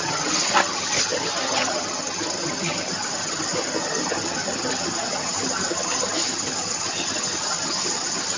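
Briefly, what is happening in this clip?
Steady high-pitched drone of insects.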